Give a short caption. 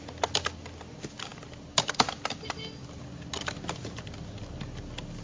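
Typing on a computer keyboard: key clicks in quick, irregular runs, over a faint steady hum.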